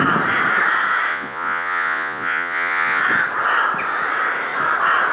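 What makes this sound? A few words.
rook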